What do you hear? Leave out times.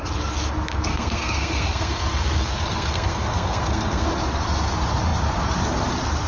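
Aerosol can of Easy-Off oven cleaner spraying in a long, steady hiss.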